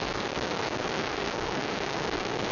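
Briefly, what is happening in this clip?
Steady rush of airflow noise picked up by the onboard camera of a radio-controlled model airplane in flight.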